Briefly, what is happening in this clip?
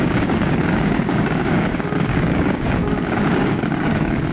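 Aerial fireworks display: a rapid, continuous barrage of shell bursts and crackle running together into a loud, dense rumble.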